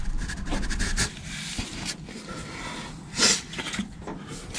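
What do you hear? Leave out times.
A man breathing hard while threading a new transmission filter on by hand, with rubbing, light knocks and a few louder low rumbles.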